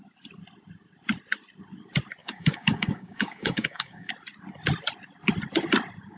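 Computer keyboard typing: a run of irregular key clicks starting about a second in and stopping near the end, as text is typed into a field.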